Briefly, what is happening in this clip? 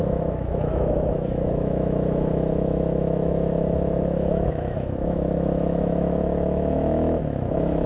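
Junak 901 motorcycle engine under way, pulling through the gears.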